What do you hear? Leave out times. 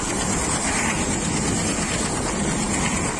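Indian Railways ALCO diesel-hauled train running, heard from a coach window: a steady loud rush of train and wind noise.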